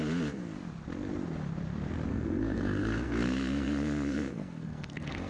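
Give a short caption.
Kawasaki motocross bike's single-cylinder four-stroke engine under race throttle, revving up and dropping back over and over as the rider opens and shuts the throttle through the track's jumps and turns, heard from the rider's helmet camera.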